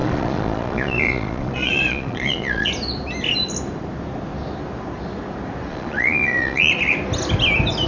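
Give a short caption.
A male Eurasian blackbird singing: clusters of fluty whistled phrases, each ending in quick high twittering notes, in two bouts.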